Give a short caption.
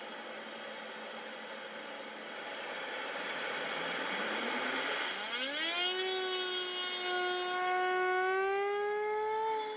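Air Tractor agricultural plane's Pratt & Whitney PT6A turboprop running at idle with a steady whine.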